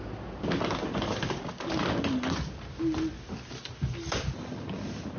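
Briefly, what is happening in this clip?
Wheeled hard-shell suitcase being handled on a wooden floor: a run of knocks and rattles.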